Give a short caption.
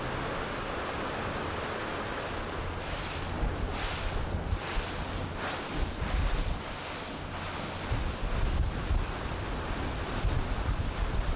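Steady wind rushing on the microphone, with a water-like hiss.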